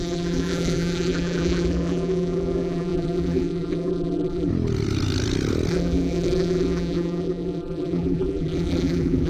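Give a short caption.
Kawasaki KLX110 pit bike's small four-stroke single-cylinder engine revving up and down as it is ridden along a dirt trail, with wind noise on the microphone.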